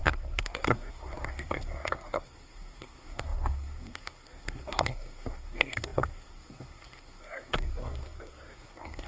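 Sea water sloshing and bubbling around a camera held half-submerged at the surface, with low surges about a second long near the start, about three and a half seconds in and about seven and a half seconds in, and scattered sharp clicks and taps.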